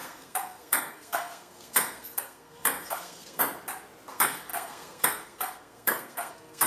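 A ping-pong rally played on a wooden dining table: the ball clicks sharply off the paddles and the tabletop in turn, about two or three clicks a second without a break.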